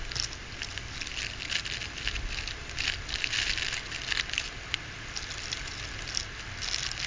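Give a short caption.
Blizzard wind buffeting the microphone with a steady low rumble.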